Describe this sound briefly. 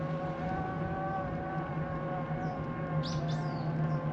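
Steady mechanical hum holding several tones at once.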